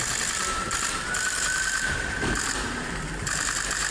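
Many press cameras' shutters clicking in several rapid bursts, the photographers firing away at a posed handshake.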